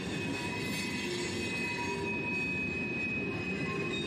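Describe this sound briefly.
Freight train cars rolling past at speed: a steady low rumble of wheels on rail, with several high, steady squealing tones from the wheels that come and go.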